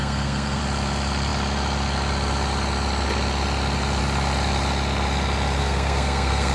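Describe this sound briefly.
Ford 5610 tractor's four-cylinder diesel engine running at a steady speed under load while its Claas round baler works behind it. The sound grows steadily louder as the pair draws nearer.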